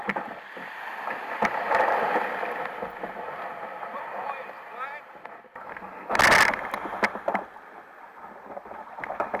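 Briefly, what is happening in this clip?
Sea water sloshing and splashing around a kayak as it is paddled through choppy water and surf.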